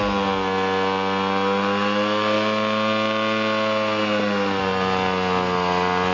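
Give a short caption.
Ducati sport motorcycle engine held at high revs during a stationary burnout, the pitch dipping and rising slightly as the throttle is worked while the rear tyre spins.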